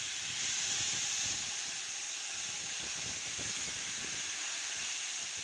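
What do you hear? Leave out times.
Steam locomotive 3801, a NSW C38 class Pacific, blowing off steam.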